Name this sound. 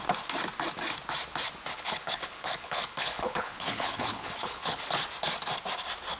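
charcoal on paper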